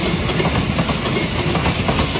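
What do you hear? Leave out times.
Container freight train passing close by.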